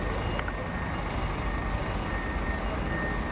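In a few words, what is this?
bus reversing alarm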